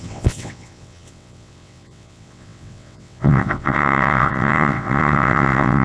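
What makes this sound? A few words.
kayak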